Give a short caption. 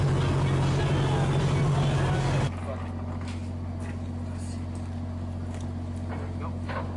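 Ship's engine running with a steady low hum under a wash of noise.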